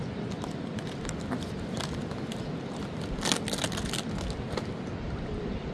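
Light rustling and crackling of dry, thin round flatbread as the sheets are handled and folded over on a metal tray, loudest a little past halfway.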